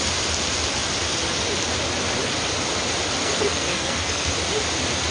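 Heavy rain pouring while muddy floodwater rushes down a street over stones: a steady rushing noise.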